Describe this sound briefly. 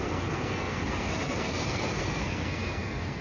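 Small waves breaking and washing up a sandy beach in repeated surges, with wind rumbling on the microphone.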